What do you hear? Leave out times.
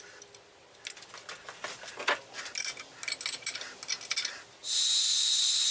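Deckel FP1 milling machine machining a metal strip.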